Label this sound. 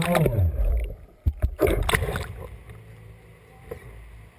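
water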